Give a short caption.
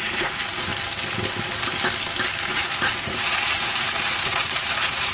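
Takoyaki batter sizzling and crackling in the oiled wells of a takoyaki pan as the balls are turned over, with small clicks and scrapes of the metal turning picks against the pan.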